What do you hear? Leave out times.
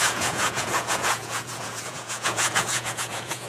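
A 2-inch paintbrush scrubbing liquid clear into a canvas in rapid back-and-forth bristle strokes, with a few short pauses. This is the thin base coat being worked in before wet-on-wet oil painting.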